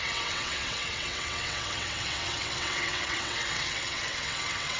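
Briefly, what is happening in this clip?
Timberchamp portable sawmill running steadily, its engine and saw head humming at an even pitch.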